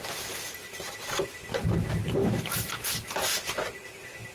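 A few short hissing spritzes from a pump-spray bottle of Shimmerz Spritz mist, about halfway through, among the rustle and handling of a paper mask held over the canvas.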